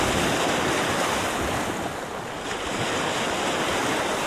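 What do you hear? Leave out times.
Lake Superior waves breaking against an old pier: a constant wash of surf.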